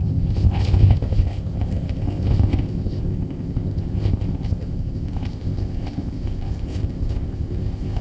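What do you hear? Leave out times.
Car engine and tyre rumble of a moving vehicle, heard from inside the cabin. It is a steady low drone with a faint engine hum and small rises and falls in loudness.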